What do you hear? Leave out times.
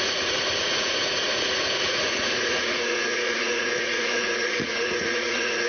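Electric hand mixer beating eggs and sugar in a stainless steel bowl until the sugar dissolves.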